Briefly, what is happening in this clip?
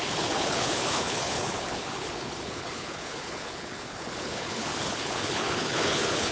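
Ocean surf.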